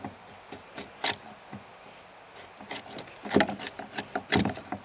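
Hand chisel cutting and scraping wood inside a mortise in an old log: irregular scrapes and sharp knocks, the loudest two about three and a half and four and a half seconds in.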